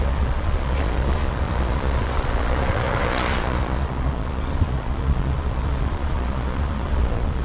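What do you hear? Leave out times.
Car driving in town traffic: steady engine and road rumble.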